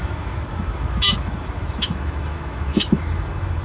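A few short clicks from the push buttons of a Bartlett 3K kiln controller being pressed, over a low steady hum.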